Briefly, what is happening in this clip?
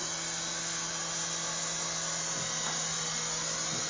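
Syma S111G mini RC helicopter in flight: its small electric rotor motors and spinning blades make a steady, high whine.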